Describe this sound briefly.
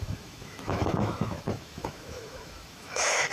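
Soft knocks and bumps of a cat tussling with a plush toy on bedding.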